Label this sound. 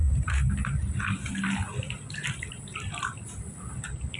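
water splashing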